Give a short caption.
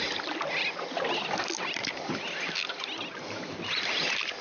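Small conventional jigging reel being cranked fast as a jig is worked.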